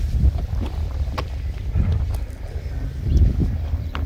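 Wind buffeting the microphone: an uneven, gusting low rumble, with a few faint clicks.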